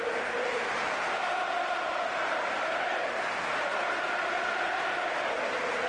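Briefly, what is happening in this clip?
Football stadium crowd applauding steadily.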